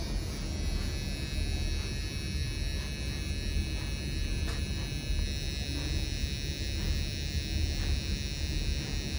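Rotary permanent-makeup tattoo pen buzzing steadily as it tattoos an eyebrow. It cuts out briefly near the end.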